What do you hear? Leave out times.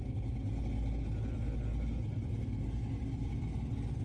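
A car's engine and exhaust running steadily with a low rumble, no revving.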